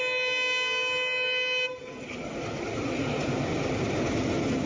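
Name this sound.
diesel train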